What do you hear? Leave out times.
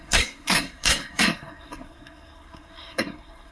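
A claw hammer tapping a screwdriver or punch against a Whirlpool washer transmission at its worm gear shaft seal.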